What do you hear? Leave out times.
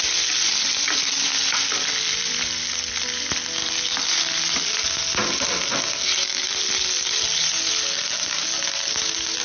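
Green chillies and curry leaves sizzling and spattering in hot oil in a kadai, stirred now and then with a spatula.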